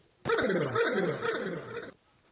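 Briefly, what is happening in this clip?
Several short animal cries with wavering and sliding pitch, broken by abrupt silences.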